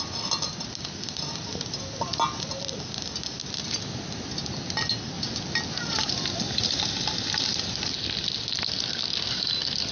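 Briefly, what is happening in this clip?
Hot oil sizzling in a flat frying pan as banana-leaf-wrapped pomfret parcels fry in it.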